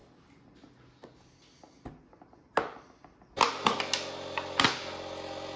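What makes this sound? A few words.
electric motor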